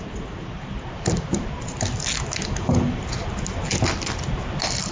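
Foil capsule being torn and peeled off the neck of a sparkling wine bottle: scattered soft crinkles and small clicks, with a few sharper ones.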